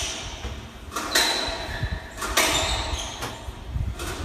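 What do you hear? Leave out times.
Squash ball striking rackets and court walls during a rally, played back through a television's speaker.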